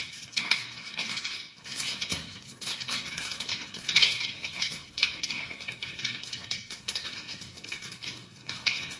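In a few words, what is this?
almonds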